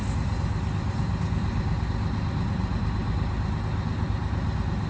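Scania 113 truck's 11-litre straight-six diesel engine running steadily, a constant low rumble heard from inside the cab.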